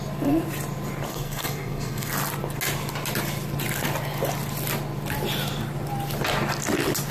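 Homemade slime being stretched and squeezed by hand: a run of small wet clicks and crackles, louder near the end.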